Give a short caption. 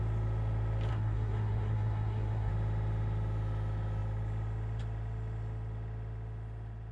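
Hitachi 35U mini excavator's diesel engine running at a steady speed while it digs a shallow trench.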